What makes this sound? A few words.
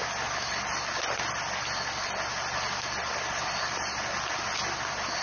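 insect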